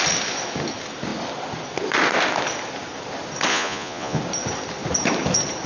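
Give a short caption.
Three-year-old warmblood mare's hooves on arena sand as she goes from a walk into a trot.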